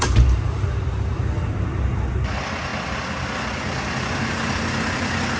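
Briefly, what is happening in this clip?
Steady machinery hum from the boat's onboard equipment running, low and even.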